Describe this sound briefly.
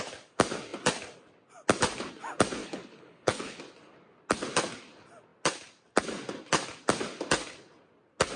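Fireworks fired from one spot on the ground.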